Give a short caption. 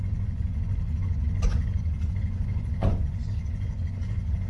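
Pickup truck engine idling steadily, pulled up to give a jump start to a van that will not start.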